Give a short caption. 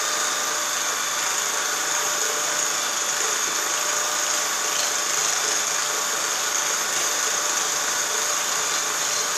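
Electric motor of a homemade metal-forming machine running steadily with a high whine, spinning a wooden forming wheel while a copper leaf is pressed against it to shape it into a shallow dish.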